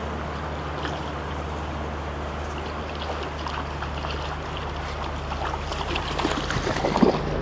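Shallow creek water running steadily over rocks under a steady low hum, with a small hooked rainbow trout splashing at the surface near the end as it is brought in to the landing net.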